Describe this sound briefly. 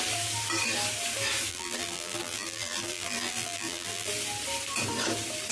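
A flat metal spatula scrapes and knocks against a metal kadhai as fried rice is stirred and tossed, over a steady frying sizzle.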